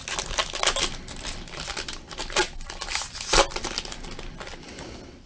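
Foil wrapper of a 2020 Topps Tier One baseball card pack being torn and peeled open by hand: faint, irregular crinkling and tearing with a few sharper crackles, dying away about five seconds in.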